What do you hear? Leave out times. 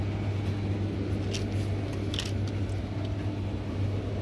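Steady electrical hum of a refrigerated drinks cooler's fan and compressor, with a few short light clicks scattered through it.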